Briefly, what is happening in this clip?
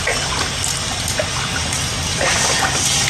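Water trickling steadily as for a bath, with a few small splashes and light knocks.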